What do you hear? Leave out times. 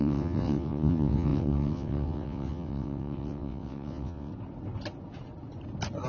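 Car driving, heard from inside the cabin.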